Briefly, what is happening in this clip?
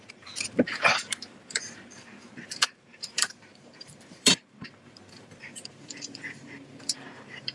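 Irregular clicks, knocks and rattles of metal air-line fittings, rubber hoses and a metal mounting plate being handled as an air brake manifold is connected and fitted into a truck's dash.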